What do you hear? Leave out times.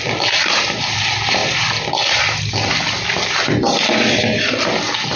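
A hand squishing and kneading raw boneless chicken breast through a wet spice-and-oil marinade in a steel bowl.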